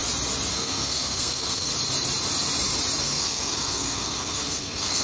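Aerosol hairspray can spraying in one long hiss, broken briefly about four and a half seconds in, then stopping near the end.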